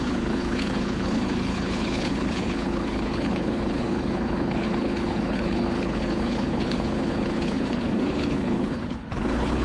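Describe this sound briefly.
Yerf Dog 3203 go-kart engine running under way.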